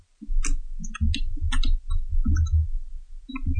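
Computer mouse and keyboard clicks, scattered and irregular, with dull low thumps from the desk between them.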